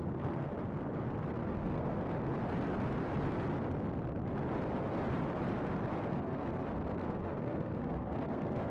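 Wind buffeting the microphone: a loud, steady rushing and rumble that swells and eases slightly.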